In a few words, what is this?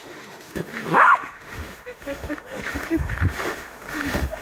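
dog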